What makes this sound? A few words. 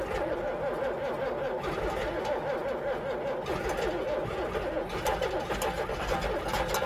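tractor engine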